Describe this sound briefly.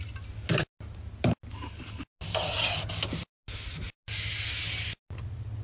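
A quick run of restocking and cleaning sounds at a mini fridge.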